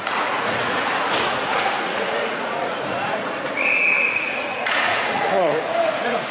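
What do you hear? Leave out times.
Ice hockey game sounds in an echoing rink: spectators talking and shouting, with sharp slaps and thuds of pucks, sticks and players against the boards.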